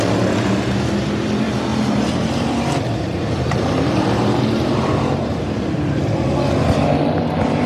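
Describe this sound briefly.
Several figure-8 stock cars racing, their engines revving up and down and overlapping as they pass.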